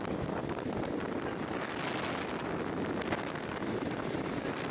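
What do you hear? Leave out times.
Stormy sea surf breaking and washing up a sandy beach, mixed with strong wind buffeting the microphone in a loud, steady rush.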